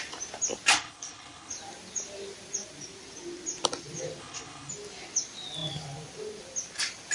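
Small bird chirping in short, high notes repeated about twice a second, with a few sharp clicks, the loudest near the start and near the end.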